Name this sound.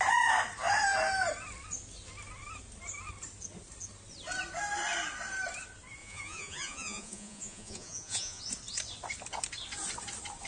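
rooster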